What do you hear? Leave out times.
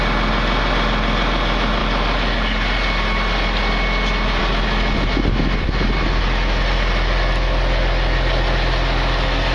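An engine idling steadily, an even low hum that holds without revving for the whole stretch.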